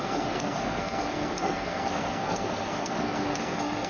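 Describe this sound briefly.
Gear-cutting machine running steadily as its gear-shaped cutter cuts teeth into a metal gear blank. It makes a steady hum with a regular clicking rhythm.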